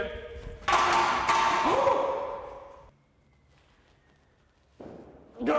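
A sudden loud crash about a second in, with a second hit half a second later, ringing and dying away over about two seconds. Near the end there is a short, loud vocal outburst.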